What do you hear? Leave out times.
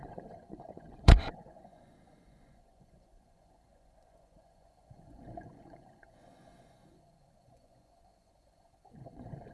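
Scuba diver's regulator breathing heard underwater through the action camera's housing.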